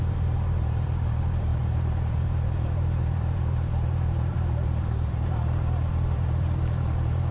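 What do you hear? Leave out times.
Cessna 172SP's four-cylinder Lycoming engine and propeller running steadily at idle after start, heard from inside the cabin as an even low drone.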